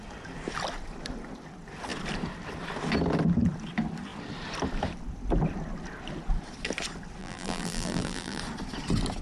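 Scattered light knocks and clicks on a plastic fishing kayak's hull and fittings while a hooked bass is reeled up beside the boat, with a brief louder rush of noise about three and a half seconds in.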